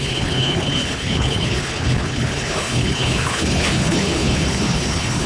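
Steady low rumble of construction-site background noise with a faint high whine, and a few short scraping clicks between about three and four seconds in; the sound cuts off abruptly just before the end.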